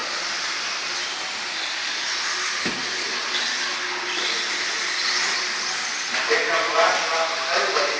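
Electric 1/10-scale RC buggies racing on an indoor dirt track: a steady high whine and hiss of motors, gears and tyres, with a single knock about three seconds in.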